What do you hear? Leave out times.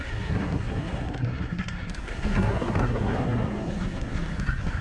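Wind rushing over the camera microphone of a mountain bike descending at speed, mixed with the tyres rumbling over a packed-dirt trail.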